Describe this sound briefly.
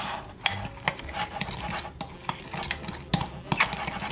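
Metal fork stirring an egg and crushed ladyfinger crumbs in a ceramic mug, with quick, irregular clinks and scrapes of the fork against the mug.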